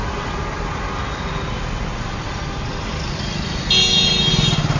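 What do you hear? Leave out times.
Busy Indian street traffic.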